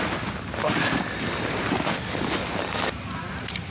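Rustling and scraping of a camera backpack as a travel tripod is worked out of it, dying away about three seconds in, then a single sharp click near the end.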